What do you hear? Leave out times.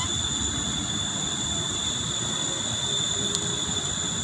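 Steady high-pitched drone of insects, holding one unbroken pitch, over a low rumble.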